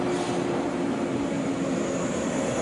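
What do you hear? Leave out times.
Seven-car JR 115-series electric multiple unit running past at close range.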